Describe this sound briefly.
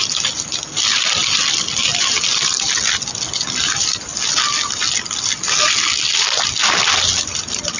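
Irregular rustling and crinkling as a bitter gourd vine's leaves and the plastic wrapping over its gourds are handled.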